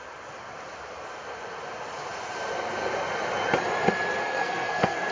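CKD Tatra T6A2 tram approaching and passing close by on ballasted track: its rolling noise builds, then four sharp clacks from the wheels on the track, with a thin steady high whine as it goes by.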